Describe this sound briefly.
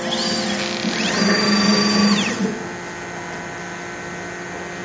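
Stepper motors of a desktop pick-and-place machine driving the head.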